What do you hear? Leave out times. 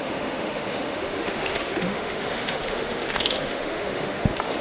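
Shallow mountain river rushing steadily over rocks in a riffle. A few sharp, scattered clicks and knocks sound over it.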